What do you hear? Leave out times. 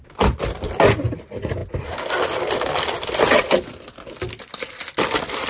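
White tissue paper crinkling and rustling as a wrapped toy figure is pulled from a cardboard compartment and unwrapped.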